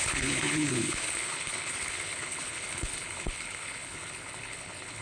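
A wok of chilies, celery and fish roe sizzling hard just after a little water is poured in, the sizzle fading away steadily as it settles. Two light clicks come a little past halfway.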